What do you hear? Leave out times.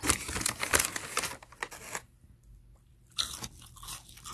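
Crackly crunching and paper rustling from boneless fried chicken and fries in a paper bag.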